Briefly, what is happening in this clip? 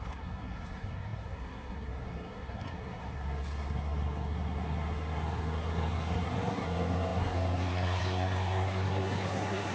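Alsthom diesel-electric locomotive (SRT ALD class) approaching and passing.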